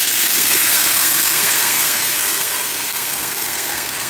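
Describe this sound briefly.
Chicken drippings poured through a wire mesh strainer into a hot wok.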